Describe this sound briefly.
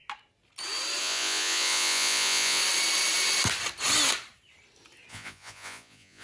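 Ryobi cordless drill boring 11/64-inch holes through a thin plastic hubcap.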